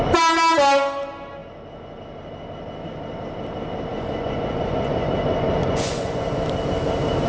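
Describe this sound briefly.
GB Railfreight Class 66 diesel-electric locomotive's EMD two-stroke V12 engine running and slowly rising in pitch as it starts away with a heavy freight train.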